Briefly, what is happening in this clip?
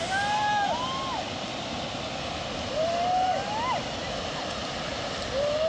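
A mountain river rushes steadily. Over it, a person's voice calls out several times in long, drawn-out shouts, each rising and falling in pitch.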